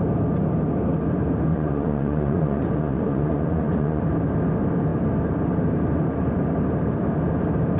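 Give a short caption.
Passenger aircraft cabin noise in flight: a loud, steady rush of engines and airflow with a few even hums, unchanging throughout.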